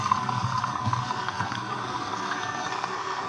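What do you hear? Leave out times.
Model Class 37 diesel locomotive's factory-fitted DCC sound decoder playing a steady diesel engine sound through its small speaker as the model runs. It grows louder as the locomotive comes close.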